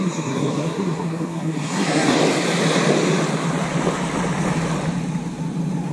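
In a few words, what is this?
sea waves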